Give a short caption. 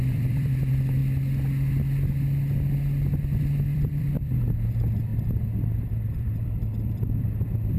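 BMW 435i's 3.0-litre turbocharged straight-six running under way.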